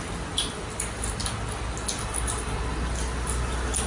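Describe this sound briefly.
Fingers squishing and working a sauce-coated hog plum stone from amra chutney on a ceramic plate, with scattered small wet clicks, over a low steady hum.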